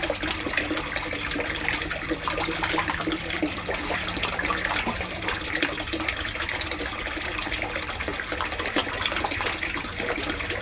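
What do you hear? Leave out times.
Water in a koi tub splashing and trickling steadily, with many small splashes over a constant run of water.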